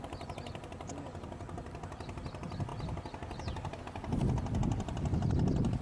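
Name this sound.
wind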